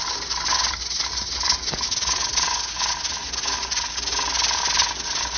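Steam hissing from a stovetop pressure cooker's vent under its 15-pound weighted regulator as pressure builds, the weight just barely starting to rattle.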